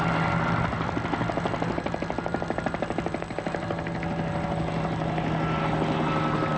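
Helicopter in flight: a steady turbine and engine hum, with the rotor's rapid, even beating coming through strongly for a couple of seconds about a second in.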